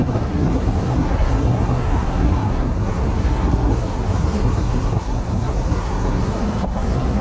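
A vehicle driving on a paved road: steady road and wind noise with a deep rumble, wind buffeting the microphone.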